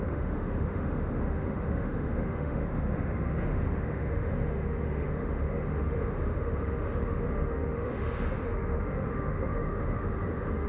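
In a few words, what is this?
container ship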